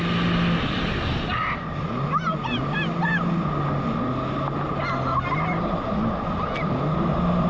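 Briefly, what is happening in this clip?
Jet ski engine running at speed, with a low drone that rises and falls in pitch as the throttle changes, over rushing spray and wind. The riders' voices call out now and then.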